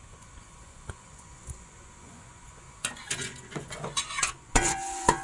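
A metal spatula scraping and clinking against a steel pot, stirring garlic paste in hot oil, starting about three seconds in after a quiet stretch. The pot rings briefly with some of the strikes.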